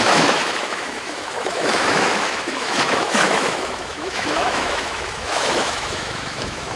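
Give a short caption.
Small waves lapping on calm harbour water. It starts as a steady wash.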